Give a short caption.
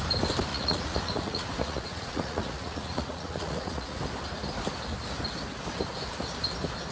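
Loaded freight cars rolling past on a steel truss bridge: a steady rumble and clatter of wheels on the rails, with many small clicks and a thin high squeal from the wheels that comes and goes.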